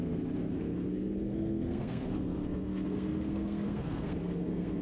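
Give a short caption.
Sport motorbike engine running at steady road speed, heard from the rider's seat.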